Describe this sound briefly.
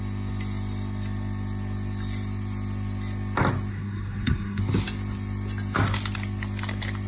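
Steady mains hum under scattered sharp clicks and taps from small parts and a screwdriver being handled on a workbench.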